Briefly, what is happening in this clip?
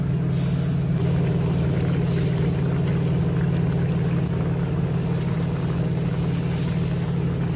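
Steady low hum of a motor or fan, stepping louder and softer a few times, with a few faint knocks and clatters on top.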